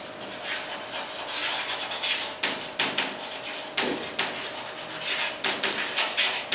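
Chalk scratching across a blackboard in short, irregular strokes as words are written out, with a sharper tap of the chalk on the board near the end.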